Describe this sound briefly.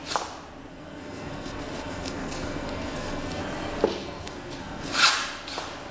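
Steady workshop hum with a faint constant tone, broken by several short hissing puffs.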